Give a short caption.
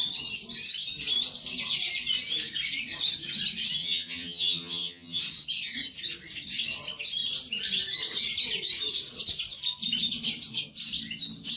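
Caged canaries singing their first practice songs (распевы): a continuous stream of high twittering and chirping that never pauses.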